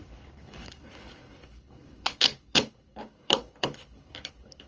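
Orange one-handed bar clamp being squeezed tight: a string of about eight sharp clicks, roughly three a second, from about two seconds in.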